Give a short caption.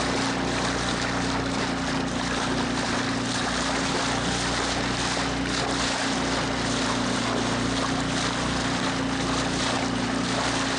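A small boat's engine idling with a steady hum, over the irregular wash and splash of sea water.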